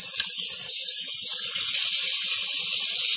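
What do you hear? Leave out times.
Raw chicken pieces frying in hot oil in a steel karahi: a steady, high sizzle with fine crackling.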